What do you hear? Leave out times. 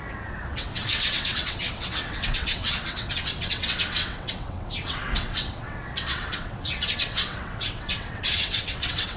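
Eurasian tree sparrows chirping: clusters of quick, high chirps that come again and again with short gaps between them.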